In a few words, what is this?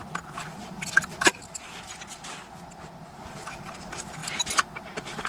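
screwdriver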